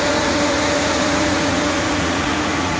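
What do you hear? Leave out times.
Fan-type snow gun running.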